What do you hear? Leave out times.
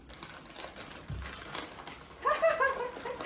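Gift wrapping paper crinkling and tearing in rapid crackly bursts as a present is unwrapped by hand.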